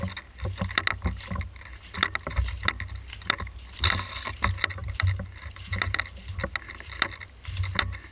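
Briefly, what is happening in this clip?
Knocking, rattling and rubbing from a camera mounted on an airsoft rifle as it is carried through the woods, with irregular clicks and a constant low rumble, mixed with footsteps in leaf litter.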